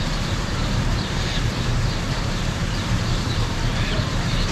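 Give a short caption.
Small birds chirping in short, scattered calls over a steady low background rumble.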